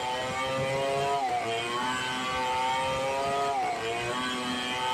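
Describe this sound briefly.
Stihl 070 two-stroke chainsaw running at high throttle while ripping lengthwise through a red meranti log.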